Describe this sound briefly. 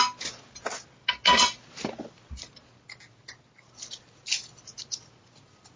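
Small steel parts being handled and fitted onto the cast-iron base of a Foley Automatic Filer saw sharpener.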